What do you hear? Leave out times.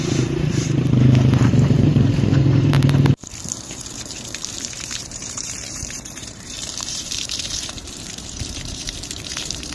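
Steel shovel scraping and scooping through a dry sand-and-cement mix, over a steady low rumble.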